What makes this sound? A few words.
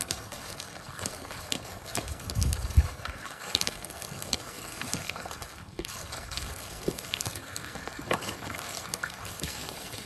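running water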